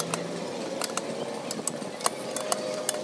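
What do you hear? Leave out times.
Irregular metallic clicks and clinks of a long-handled socket wrench turning the bolts that hold a tractor wheel's centre disc to its steel rim, over a steady low hum.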